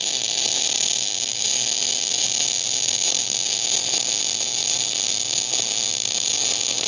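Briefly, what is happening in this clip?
MIG/MAG welding arc running a bead on a steel square-tube joint: a steady, loud hiss. The wire feed has been turned down, so less wire is being deposited and the bead lays lower.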